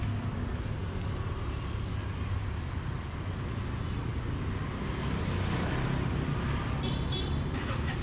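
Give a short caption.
Busy street traffic: vehicle engines running and passing in a steady low rumble and hiss.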